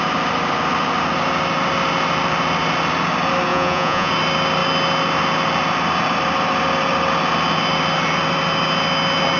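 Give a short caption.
Fire brigade turntable ladder truck's engine running steadily, driving the ladder's hydraulics as the ladder and its cage are lowered.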